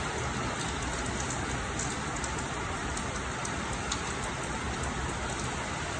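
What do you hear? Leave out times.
Steady rain falling on wet pavement: an even hiss with many small ticks of individual drops.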